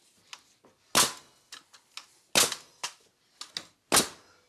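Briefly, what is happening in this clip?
Framing nailer driving nails into the bottom of wooden wall studs.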